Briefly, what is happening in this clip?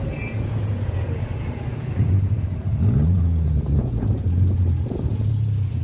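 City street traffic under a steady low rumble.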